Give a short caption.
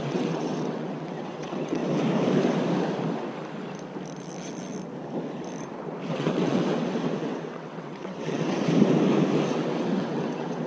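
Small waves breaking and washing up a shingle beach.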